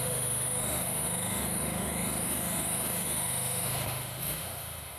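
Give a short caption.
A small engine on an AgroTK QH12 mini excavator running steadily while the boom, arm and bucket are worked.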